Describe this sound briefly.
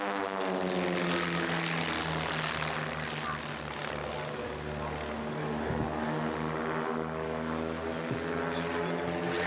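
Two Pitts Special aerobatic biplanes flying in close formation, their piston engines and propellers droning steadily.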